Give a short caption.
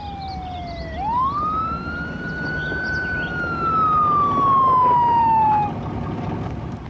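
Police car siren wailing.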